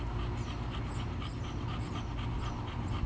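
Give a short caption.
English bulldog panting in a rapid, rhythmic run, over a steady low rumble.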